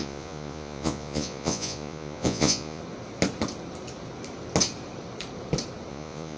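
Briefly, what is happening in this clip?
A string of sharp knocks or smacks at irregular intervals, about fifteen of them, over a steady low background hum.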